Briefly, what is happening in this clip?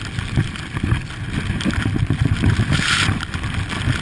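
Skis running through deep powder snow: a continuous rushing hiss broken by irregular swishes and soft knocks as the skier turns, with snow spray and wind buffeting the helmet-mounted camera.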